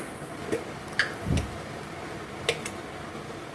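A few faint light clicks and a soft low thump about one and a half seconds in, from kitchen utensils being handled while ground spices are spooned into a steel bowl of raw chicken.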